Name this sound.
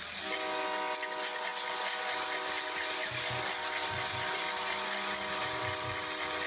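horn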